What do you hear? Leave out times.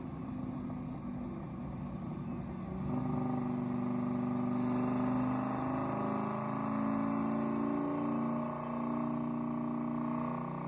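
Fourth-generation Pontiac Firebird's V8 running on a chassis dyno. It is held at steady engine speeds that step up and down.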